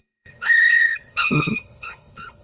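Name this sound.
puppy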